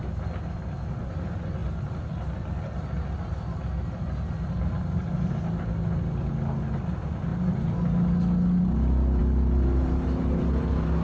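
Steady low rumble, joined about halfway by a pitched engine-like hum that grows louder around three-quarters of the way in.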